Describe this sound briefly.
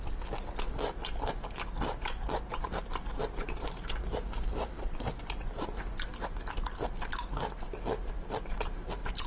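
Close-miked chewing of raw shrimp.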